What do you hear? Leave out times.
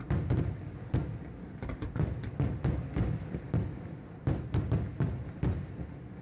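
Aerial firework shells bursting in a dense barrage.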